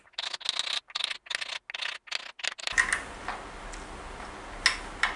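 Clicks and light rattles of workshop handling while a nylon gear is fitted onto a lathe, chopped by several abrupt silent cuts. Then a faint steady low hum, with two sharp clicks near the end.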